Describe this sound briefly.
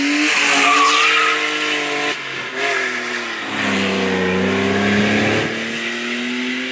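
1984 BMW E30's engine revving and accelerating through the gears, its pitch climbing and dropping back at each shift in repeated pulls.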